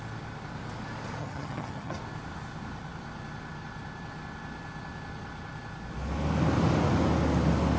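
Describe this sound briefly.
Heil 5000 rear-loader garbage truck idling.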